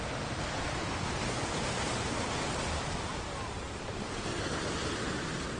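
Small waves breaking and washing up a sand-and-pebble shore, swelling louder about one and a half seconds in and again about four and a half seconds in, with wind buffeting the microphone.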